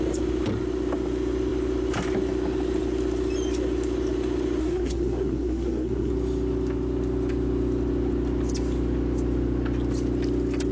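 A boat's engine running with a steady drone. Its tone shifts slightly about four and a half seconds in, and a few light clicks sound over it.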